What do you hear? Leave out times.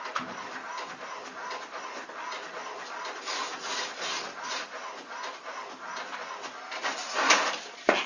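Small home inkjet printer printing: a steady mechanical rasping whir from the carriage and paper feed, broken by scattered sharp clicks.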